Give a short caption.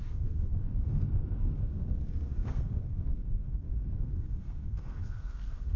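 Strong wind buffeting the microphone: a loud, gusty low rumble throughout.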